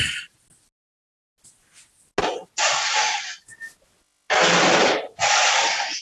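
A person's breaths close to a call microphone: three short, breathy puffs of air with a small click just before them, the loudest about four and a half seconds in.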